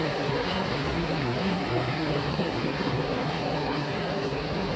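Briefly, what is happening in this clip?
Strong surf breaking offshore and washing in shallow water around rocks, a steady rushing of waves.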